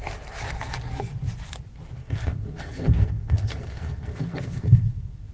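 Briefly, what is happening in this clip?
Paper rustling and crinkling in irregular bursts as fingers handle sheets in a wooden frame, with soft low thumps of handling noise throughout.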